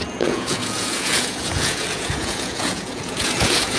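Packaging rustling and crinkling as a sneaker box and its wrapping are handled, with scattered light clicks and one sharper tap about half a second in.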